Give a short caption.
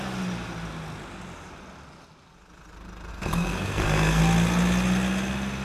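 Car engine revving, in two swells.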